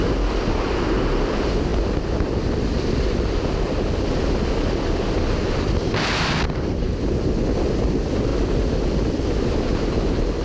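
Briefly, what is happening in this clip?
Freefall wind rushing over a GoPro camera's microphone: a loud, steady rumble.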